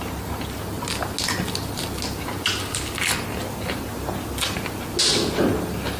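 A person chewing food close to the microphone, with scattered small crunches and mouth clicks and one louder crunch about five seconds in.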